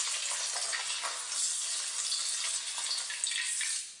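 An egg frying in hot oil in a wok, making a steady sizzle, with a spatula stirring and scraping against the pan now and then.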